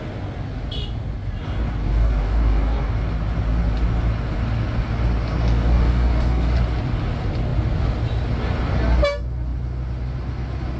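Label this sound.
bus horn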